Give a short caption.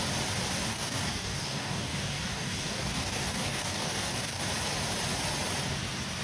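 A steady hiss, with no distinct events.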